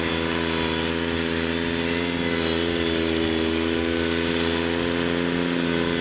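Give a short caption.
Ventrac 4500 articulating compact tractor's engine running steadily as the machine pushes through deep snow and cattails, its note dipping briefly a few times under the load.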